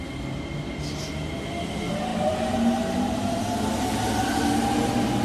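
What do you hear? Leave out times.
A JR East 205 series electric commuter train departing and accelerating past: the traction motors give a whine that rises steadily in pitch, joined by the rumble and clatter of the wheels on the rails. It grows louder as the cars pass close by.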